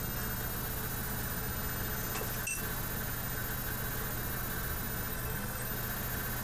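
Steady low background hum from a running machine, with one small click about two seconds in.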